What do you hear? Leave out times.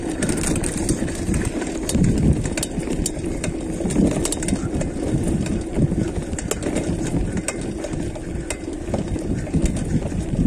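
Dirt jump mountain bike riding down a dirt trail: tyres crunching over dirt and stones, with the frame, chain and parts rattling and clicking steadily.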